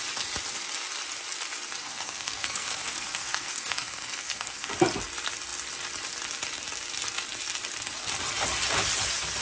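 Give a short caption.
Potato wedges frying in hot oil in a stainless steel skillet: a steady, even sizzle that slowly eases.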